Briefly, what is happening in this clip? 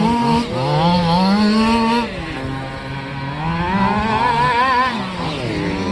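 Several radio-controlled race cars' small engines buzzing around a dirt track, their pitch rising and falling over and over as the cars accelerate down the straight and back off for the turns.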